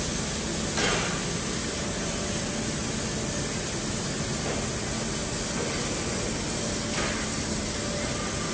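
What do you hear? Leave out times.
AD60-class Beyer-Garratt steam locomotive 6029 standing at the platform.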